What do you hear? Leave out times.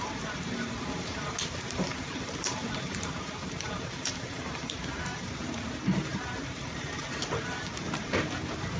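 Egg frying in oil in a nonstick pan, with scattered sharp pops from the hot oil.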